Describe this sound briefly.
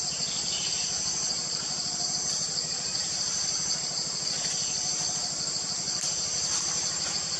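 Steady high-pitched chorus of insects, one strand pulsing regularly, over a steady low hum.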